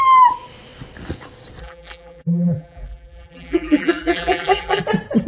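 Shiba Inu giving one short high-pitched cry that falls slightly in pitch. After it comes a quick string of short vocal sounds, about five a second, for some two seconds.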